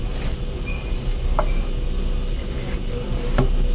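Kitchen knife cutting a peeled chayote on a plastic cutting board: a few soft, separate knocks of the blade, over a low steady hum.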